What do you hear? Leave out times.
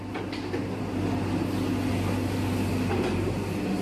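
JCB backhoe loader's diesel engine running steadily under load while its steel bucket scrapes, knocks and clanks against broken concrete slabs and rubble.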